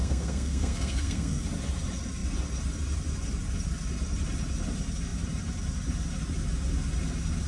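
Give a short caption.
Steady heavy rumble of a Mount Washington Cog Railway steam train moving on its rack track, heard from inside the wooden passenger coach.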